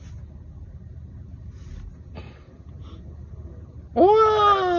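A cat meows once near the end: a single call about a second long that rises and then falls in pitch. Before it, only a low steady hum and a few faint clicks.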